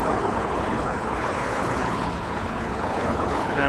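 Steady road noise of car traffic driving past in the bridge lanes right beside the walkway.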